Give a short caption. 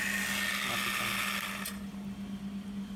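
Refrigeration vacuum pump running at deep vacuum.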